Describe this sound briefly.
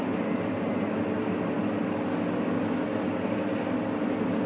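A steady low hum under an even hiss, unchanging throughout.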